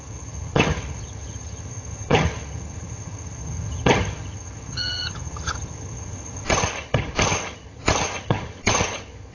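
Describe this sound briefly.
Pistol shots on an outdoor range.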